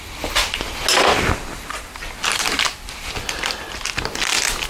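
Plastic parts bag crinkling as it is opened and handled, in a few short, faint rustles, the loudest about a second in.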